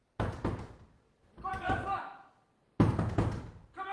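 Fists pounding hard on a door in two bursts of quick blows, the first just under half a second in and the second near the end, with a muffled shout from the other side between them.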